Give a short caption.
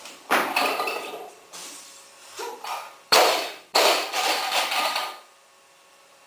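Barbell loaded with bumper plates, about 97.5 kg, lifted in a squat clean: the plates clank as the bar comes off the platform and is caught.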